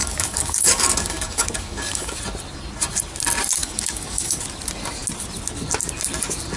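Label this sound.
aluminium tape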